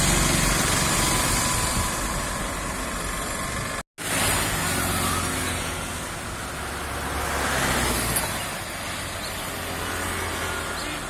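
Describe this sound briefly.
Road traffic: motorbikes, cars and lorries passing on a two-lane road, the noise swelling and fading several times.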